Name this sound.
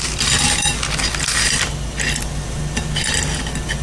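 foil bag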